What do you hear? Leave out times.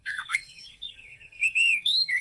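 Oriental magpie-robin singing.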